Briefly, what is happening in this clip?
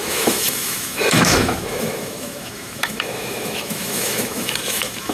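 A few knocks and clicks in a small room.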